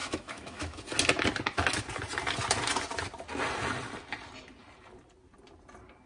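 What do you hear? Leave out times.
Plastic bag of grated cheese crinkling as it is shaken out over a baking dish, with the cheese scattering onto the dish in a patter of small crackles.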